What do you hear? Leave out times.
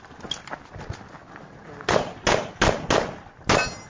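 Pistol shots at an IPSC stage.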